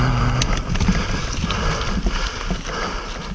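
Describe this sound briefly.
Wind buffeting the camera microphone while mountain bike tyres roll over a leaf-covered dirt trail, with scattered sharp knocks and rattles from the bike over the bumps.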